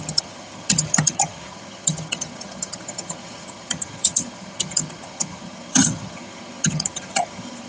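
Typing on a computer keyboard: irregular runs of key clicks, with one much louder keystroke about six seconds in.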